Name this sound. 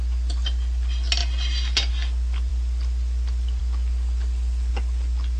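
hum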